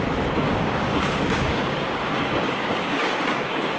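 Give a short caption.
Train moving through a station, its wheels clicking and knocking over the rail joints.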